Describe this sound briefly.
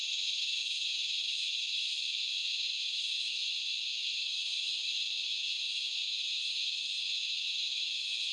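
Razor grinder cicada (Henicopsaltria eydouxii) calling.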